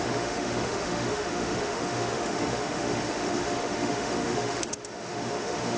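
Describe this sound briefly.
Trane XL14 heat pump outdoor unit running, its compressor and two-speed condenser fan making a steady low hum that pulses evenly, while the fan is switched to low speed by shorting the defrost board's low-fan test pin to test common.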